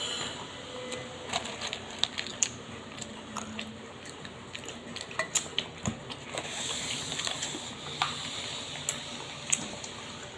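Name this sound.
cat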